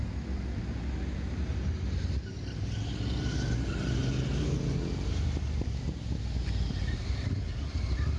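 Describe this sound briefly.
Street traffic.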